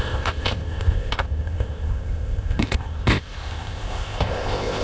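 Skateboard wheels rolling over smooth concrete with a steady low rumble, broken by several short, sharp clacks.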